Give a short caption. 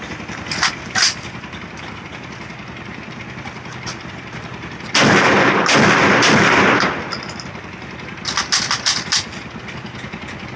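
12-bore shotgun built in AK-47 style firing two quick strings of several shots each.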